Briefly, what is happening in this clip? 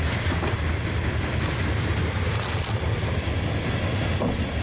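Loaded coal hopper cars of a CSX freight train rolling past, their wheels making a steady rumble and clatter on the rails.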